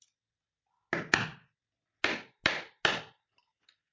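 Metal hand tool knocking on a wooden workbench: a quick double knock, then three more knocks about half a second apart.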